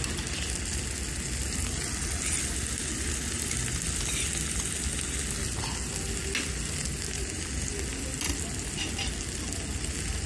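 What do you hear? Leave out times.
Onions, tomatoes and spices sizzling in a miniature wok over a small wood fire, a steady frying hiss with a few sharp clicks.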